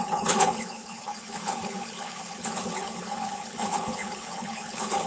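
A thin jet of water spraying from a small hose and splashing onto a toy car's body, a steady rushing with a low steady hum underneath.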